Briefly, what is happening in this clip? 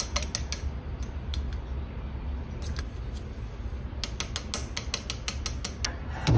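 Wooden chopsticks beating eggs and milk in a stainless steel bowl: two spells of rapid clicking against the metal, with a few single louder knocks on the bowl.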